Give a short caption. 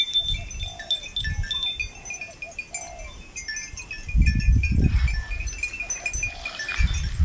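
Bells on grazing cattle clinking lightly and irregularly, with short ringing tones throughout.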